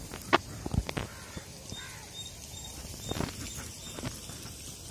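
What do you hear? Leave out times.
Sliced onions sizzling in groundnut oil in an aluminium pan over a wood fire.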